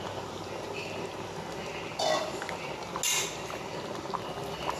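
Mutton curry coming to the boil in a pot on a full gas flame, a steady bubbling. It is broken by two sharp metal clinks of a utensil against the pot, about two seconds in and a second later, the second one much louder.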